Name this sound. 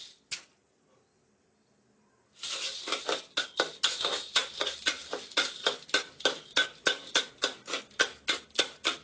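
wok stirring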